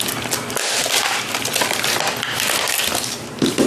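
Thin plastic packaging crinkling and crackling as foil-wrapped canister firework shells are pulled out of it, with light knocks as the shells are set down on a wooden table.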